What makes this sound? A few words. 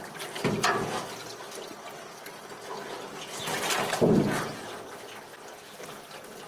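water splashing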